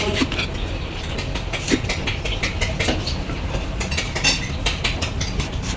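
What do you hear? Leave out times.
Small meat cleaver forged from leaf-spring steel slicing through tomatoes and tapping on a wooden chopping block: a run of faint cuts and soft knocks.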